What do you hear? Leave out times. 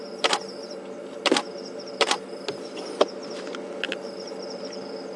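Night insects such as crickets chirring in a steady pulsing high trill over a low steady hum.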